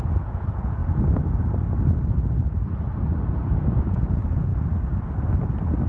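Wind rushing in through an open car window and buffeting the microphone, over the road noise of the moving car.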